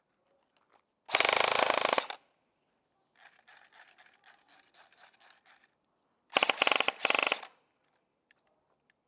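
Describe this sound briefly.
Airsoft rifle firing rapid full-auto bursts.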